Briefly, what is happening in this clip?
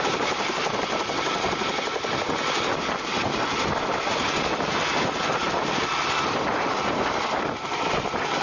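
Bell 47 helicopter's two-blade main rotor chopping rapidly over the drone of its piston engine as it lifts off into a low hover and flies away.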